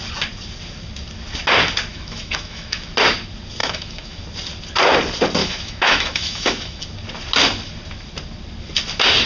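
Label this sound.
rabbit toy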